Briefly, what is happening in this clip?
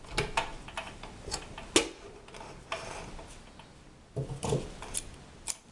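Scattered clicks and knocks from a JCPenney model 6940 sewing machine being handled with its motor stopped: the handwheel is turned by hand and the denim sample is pulled from under the presser foot, with some rustling of cloth.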